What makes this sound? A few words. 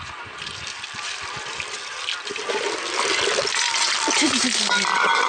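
water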